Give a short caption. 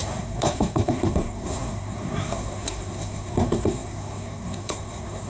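Papercraft handling at a desk: light taps and clicks of an ink pad dabbed onto a rubber stamp, and card and paper being moved and pressed, in scattered quick clusters over a faint steady hum.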